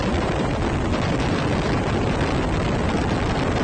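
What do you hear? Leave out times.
Loud, steady rush of wind over a microphone held out of a fast-moving passenger train, mixed with the coach's running noise on the rails.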